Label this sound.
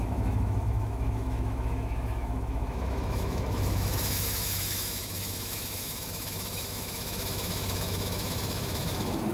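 vibratory polisher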